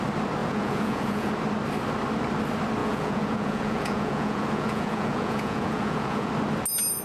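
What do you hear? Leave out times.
Steady whirring hum.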